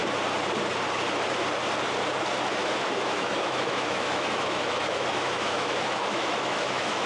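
Steady rush of running water in koi holding tanks, with a faint low hum underneath.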